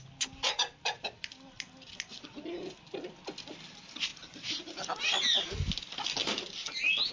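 Naked-neck Aseel rooster pecking at feed on a concrete floor: a quick run of sharp taps, then two short chicken calls that glide in pitch in the second half, with a dull thump between them.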